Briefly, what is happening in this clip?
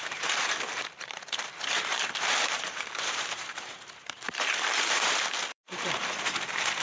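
Dry leaf litter rustling and crackling in repeated bursts as hands push through it to pick mushrooms.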